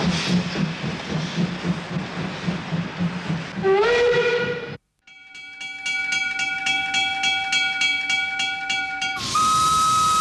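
DB Class 50 steam locomotive chuffing rhythmically as it moves under steam, its steam whistle gliding up and sounding briefly about three and a half seconds in. After a sudden cut, a steady chord of several tones runs with regular ticks about three to four times a second. Near the end a steam whistle starts and holds on one note.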